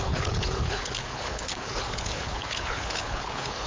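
Outdoor ambience: wind rumbling unevenly on the camcorder microphone, strongest in the first second, with scattered faint, short high chirps.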